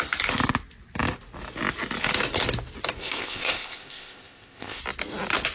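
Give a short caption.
Plastic packaging of a culture syringe being crinkled and tugged by nitrile-gloved hands trying to tear it open, without getting it open. Irregular rustling with sharp crackles and short pauses.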